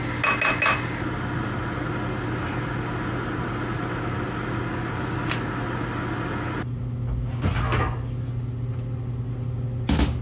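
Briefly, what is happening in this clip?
Kitchen clatter of a spoon, a glass bowl, a small nonstick frying pan and dishes.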